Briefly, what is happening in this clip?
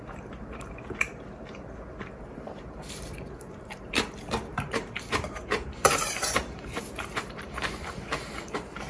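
Close-miked mukbang eating of black-bean instant noodles and cold soup.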